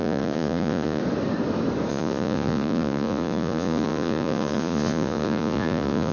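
Cement-bag truck-loading belt conveyor running, a steady loud mechanical rumble of belt and rollers. A faint high squeal comes back about every one and a half seconds.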